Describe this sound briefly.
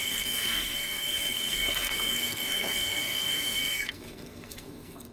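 Woodturning lathe running with a steel ball peen hammer head spinning in its chuck while it is sanded with fine wet-and-dry paper: a steady motor whine with a hiss of abrasive on steel.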